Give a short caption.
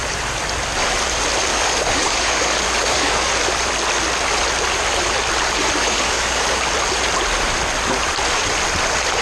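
Shallow stream rushing steadily over rocks and gravel.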